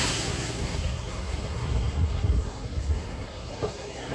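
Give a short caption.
A vehicle passing on a wet road.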